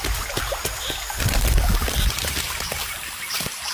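White-necked rockfowl hopping and working wet mud into its nest: quiet soft taps and wet squelchy clicks, with a few louder low thuds in the middle.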